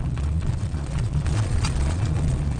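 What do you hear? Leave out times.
Inside the cabin of a 1996 Mercury Mystique driving along a gravel road: a steady low rumble of engine and tyres, with a few faint clicks from the road surface.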